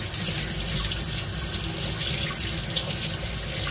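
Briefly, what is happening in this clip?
Kitchen tap running steadily into a stainless steel sink, the stream splashing over a piece of fish as it is rinsed by hand.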